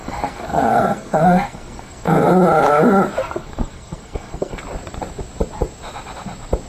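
A Yorkshire terrier making two wavering growl-whine sounds while playing with a ball, each about a second long, the second louder. After these comes a run of light clicks and taps.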